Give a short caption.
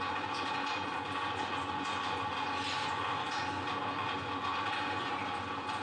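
A steady machine-like drone made of several held tones over an even hiss, with faint clicks scattered through it.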